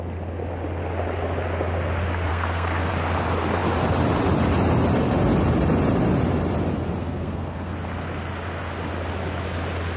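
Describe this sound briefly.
Ocean surf breaking and washing up a cobble beach.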